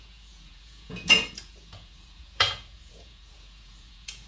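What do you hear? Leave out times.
Kitchen utensils clinking against a mixing bowl.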